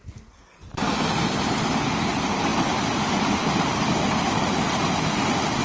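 Small stream cascading over rocks: a loud, steady rush of water that starts abruptly about a second in.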